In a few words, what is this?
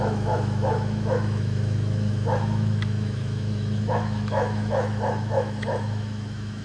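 dog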